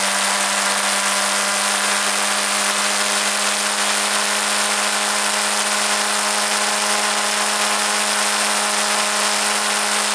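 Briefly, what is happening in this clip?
Suzuki GSX-R600 inline-four engine running at a steady cruising speed, with wind noise over the microphone.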